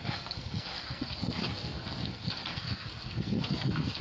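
Hoofbeats of a pony trotting on grass while pulling a carriage: soft, irregular thuds that grow louder as it draws near, loudest near the end.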